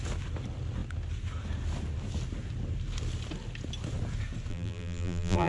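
Low steady rumble with faint scuffs and rustles as riders haul a fallen adventure motorcycle upright on a muddy slope. Voices come in just before the end.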